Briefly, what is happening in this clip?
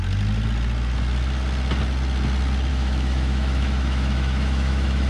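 Case 580K backhoe loader's diesel engine running steadily while the loader pushes snow.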